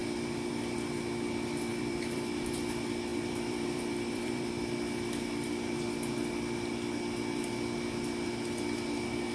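A steady electrical hum with several fixed tones, unchanged throughout. Faint scattered small clicks come from a small dog licking and chewing a treat on a tile floor.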